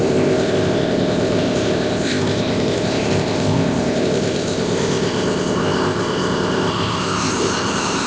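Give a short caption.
Lifted Chevrolet S-10 mud truck's big engine running loud and steady through open exhaust stacks at low speed, with a few short throttle blips and one brief let-off as it churns through the mud.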